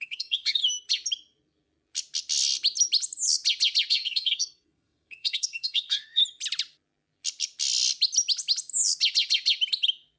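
A small bird singing: bursts of rapid, high-pitched chirps and trills, four or five phrases broken by short pauses, the longest running for nearly three seconds.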